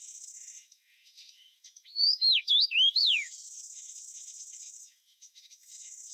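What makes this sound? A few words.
bird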